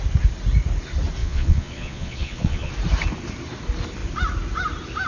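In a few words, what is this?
animal call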